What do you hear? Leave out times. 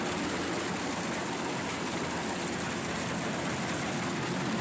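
Kubota rice combine harvester running steadily under load as it cuts and takes in the rice, its engine hum mixed with the clatter of the cutting and threshing machinery.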